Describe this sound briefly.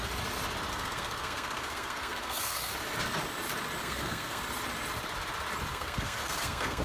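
Peterbilt garbage truck running while its automated side-loader arm lifts and tips wheeled garbage carts over the hopper.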